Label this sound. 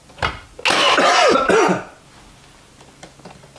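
nail gun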